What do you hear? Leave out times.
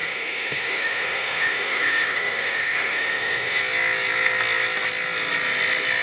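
Industrial table saw ripping a weathered reclaimed timber lengthwise, the blade running steadily through the wood.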